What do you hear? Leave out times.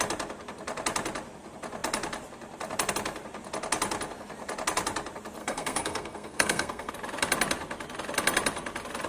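Horizontal milling machine with a convex form milling cutter cutting a concave groove dry into a cast-iron block at a slow feed.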